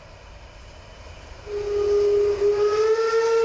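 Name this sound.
steam locomotive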